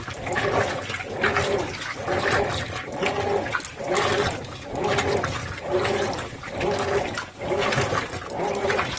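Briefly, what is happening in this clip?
Whirlpool Cabrio top-load washer agitating a load on its deep-water setting.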